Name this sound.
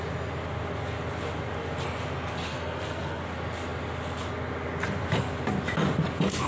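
hand tools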